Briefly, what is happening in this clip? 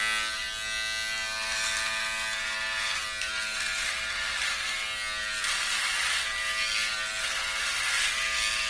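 Kemei rechargeable foil shaver running with a steady buzz as it is moved over the neck, its foil head cutting stubble. It is on a partly run-down battery, not charged that day.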